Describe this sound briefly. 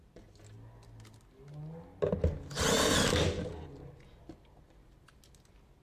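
Cordless drill/driver driving 4.3 x 25 mm screws through a steel flag hinge plate into a uPVC door sash.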